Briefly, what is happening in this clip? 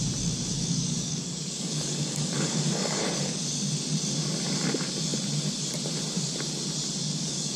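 Steady high-pitched insect chorus, an even buzzing drone, with a few faint ticks.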